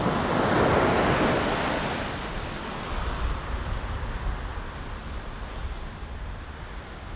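A rushing noise, like surf, that swells to a peak about a second in and then slowly ebbs away, with a low rumble underneath from about halfway through.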